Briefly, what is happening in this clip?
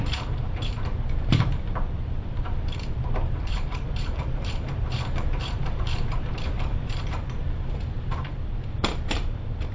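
Hand socket ratchet clicking in quick runs while backing out the front wheel hub's mounting bolts, with a few sharper metal clacks of the tool on the hub.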